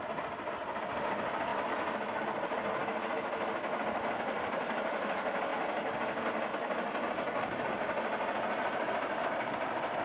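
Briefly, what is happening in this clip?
Avery undermounted steam traction engine running and moving off.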